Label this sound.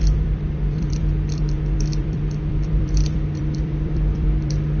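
combination padlock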